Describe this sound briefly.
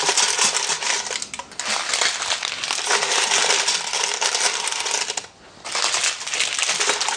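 Parchment-paper packets of chicken crinkling and rustling as they are handled and laid into an Instant Pot's stainless inner pot. The rustle comes in several stretches, broken by short pauses.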